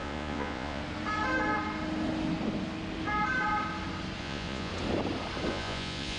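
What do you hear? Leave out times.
Two-tone emergency vehicle siren.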